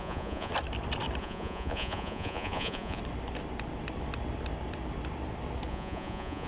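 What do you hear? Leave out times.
A steady, loud rumbling noise, with scattered clicks and knocks from the camera being moved on its tripod.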